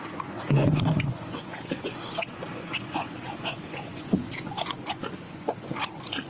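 Close-up eating sounds: chewing and smacking, with irregular clicks as metal kitchen scissors snip through cabbage kimchi and utensils touch the tray. Near the end, sipping from a steel bowl.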